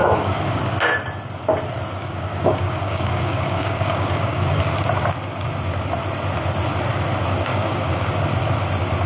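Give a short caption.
Potato-and-breadcrumb patties shallow-frying in hot oil in a nonstick pan, sizzling steadily.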